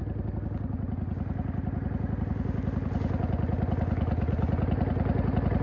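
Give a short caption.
Yamaha XVS 650 V-Star's air-cooled V-twin under way, its pitch rising as it accelerates.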